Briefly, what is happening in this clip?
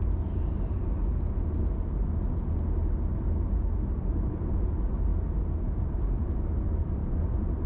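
Steady low rumble of road and engine noise from a car cruising at highway speed, heard inside the cabin.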